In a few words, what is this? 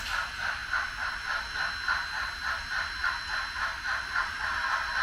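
model train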